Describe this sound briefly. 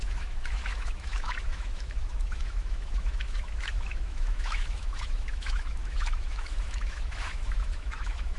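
Water trickling and bubbling, with quick irregular splashy pops, over a steady low hum.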